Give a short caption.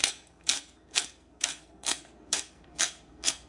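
A hand-twisted pepper mill grinding black pepper.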